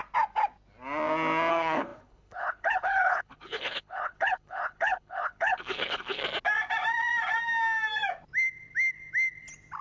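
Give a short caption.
A string of animal-like calls, several of them long and bending in pitch, between rapid clicks and short steady beeps.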